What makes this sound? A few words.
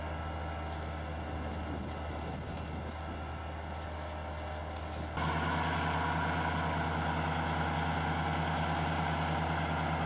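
tractor engine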